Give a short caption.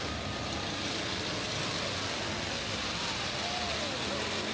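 Several demolition-derby stock cars' engines running and revving together, a loud, continuous din that rises and falls in pitch, with crowd voices mixed in.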